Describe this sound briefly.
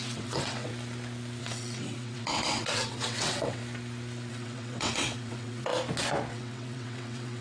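Large spoon stirring rice and shrimp in a metal pot: irregular scrapes and knocks against the pot.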